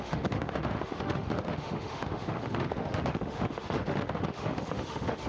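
Express train running at speed, heard from on board: heavy wind buffeting the phone's microphone over the train's steady rumble, with many short rattles and clicks.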